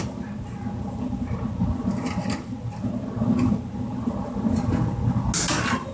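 Pliers twisting copper wire ends together in a junction box: faint clicking and scraping of the metal jaws on the wire, with a few louder sharp clicks near the end.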